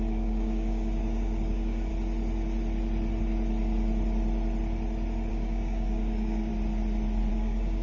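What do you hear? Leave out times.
Fishing boat's engine and deck machinery running with a steady hum.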